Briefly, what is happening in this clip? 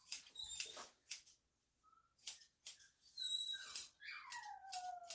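Dog nail clippers snipping a small dog's toenails.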